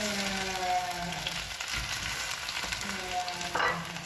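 Breaded chicken breasts sizzling steadily as they shallow-fry in oil in a nonstick pan. A faint whining tone comes and goes twice, and a sharp knock sounds near the end.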